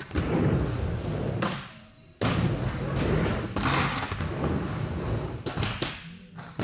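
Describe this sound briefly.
Irregular thumps and knocks.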